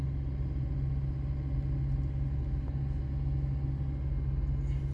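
A car driving steadily along a road: a constant low rumble of engine and road noise.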